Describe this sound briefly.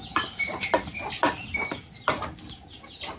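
Raw shrimp tipped into hot butter in a clay cazuela, frying with a sizzle, with scattered knocks and scrapes of a wooden spatula against the clay.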